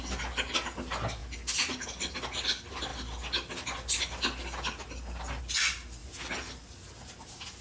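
Close-miked eating: chewing with wet mouth clicks and smacks, a few sharper ones about 2, 4½ and 5.5 seconds in.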